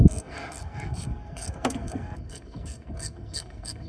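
Hand ratchet clicking in short strokes, about three clicks a second, as the bolts holding the airbag behind a BMW E36 steering wheel are undone.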